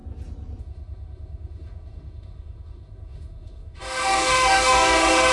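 Diesel freight locomotive's air horn sounding one long blast, a chord of several steady tones, about three and a half seconds in, over the low rumble of the passing freight train.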